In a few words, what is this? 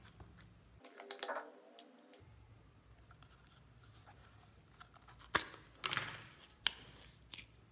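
slime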